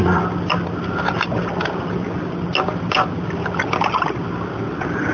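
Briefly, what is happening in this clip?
Scattered knocks and clicks of people moving about and handling gear in a fishing boat, over a steady low hum.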